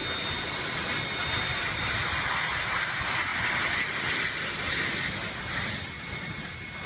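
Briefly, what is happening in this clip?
Jet airliner's engines running.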